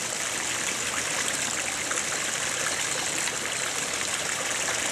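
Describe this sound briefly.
Water running and trickling over rocks in a rock-lined garden stream, a steady rushing that shifts in tone a few times.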